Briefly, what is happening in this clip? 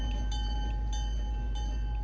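CPKC train rolling through a level crossing, with a steady low rumble and rail clatter, while the crossing bell rings at an even beat.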